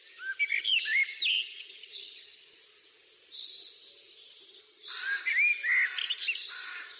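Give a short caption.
Songbirds singing.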